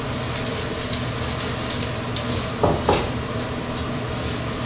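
Cloth rag rubbing over a freshly stained wooden piece, wiping off excess stain: a couple of soft wiping strokes about three seconds in, over a steady background hum.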